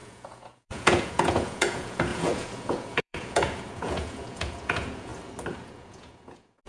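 Spatula knocking and scraping against a frying pan while a chicken and mushroom mixture is stirred: an irregular run of sharp clicks, a few a second, cut twice by brief dropouts.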